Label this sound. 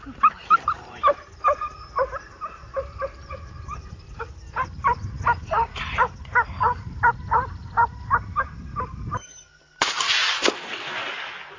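coyote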